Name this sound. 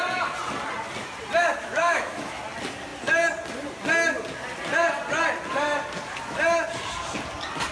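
marching cadets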